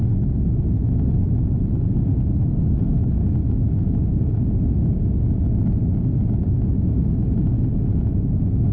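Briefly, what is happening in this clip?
Steady low rumble in the cabin of an Airbus A330-300 taxiing, its GE CF6 turbofans at low thrust, with no rise in pitch or level.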